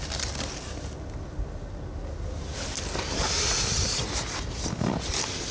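Handling noise as someone rummages through a pocket for a coin: rustling of clothing with scattered small clicks, a soft hiss about halfway through, and a few sharper clicks near the end.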